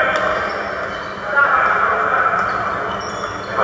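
Basketball arena crowd noise, a steady murmur of many voices, heard through a TV speaker, dipping a little in the middle.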